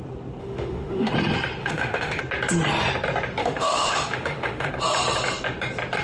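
A woman drinking a frozen fruit smoothie through a straw, then, about a second in, pulling off to gasp and pant in sharp, hissing breaths with a couple of short groans, amid light clicks. The cold of the frozen drink is what she is reacting to.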